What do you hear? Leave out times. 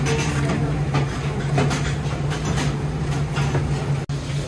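Steady low hum of kitchen equipment, with scattered knife taps and clicks as grilled eel is cut and laid on rice in wooden steaming boxes.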